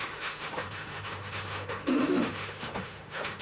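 Mini stepper working under steady stepping, giving faint repeated creaks and clicks. A brief, louder pitched cry stands out a little past halfway.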